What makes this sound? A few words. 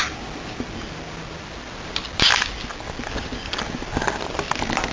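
whistling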